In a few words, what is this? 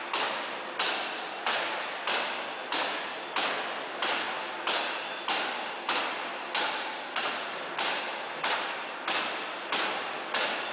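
forging hammer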